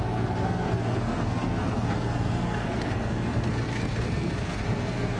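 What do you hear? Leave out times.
Steady hum of the unloading machinery, the boat's crane winch and engines running.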